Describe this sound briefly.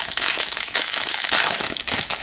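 Foil trading-card pack wrapper crinkling as it is torn open by hand and the cards are pulled out. A few crackles come first.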